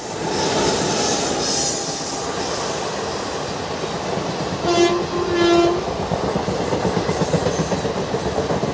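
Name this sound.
passenger train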